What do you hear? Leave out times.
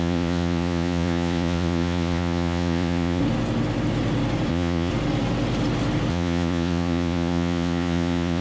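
Husqvarna Rider ride-on mower's engine running steadily with the cutting deck engaged, mowing tall rough grass and weeds.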